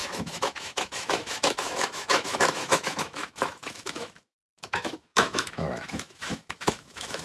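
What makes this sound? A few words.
scissors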